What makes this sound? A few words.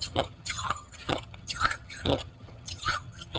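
ice chewing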